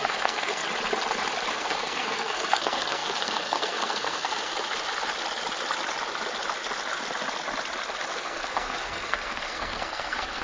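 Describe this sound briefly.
Water of a small waterfall running over rock as a steady rush.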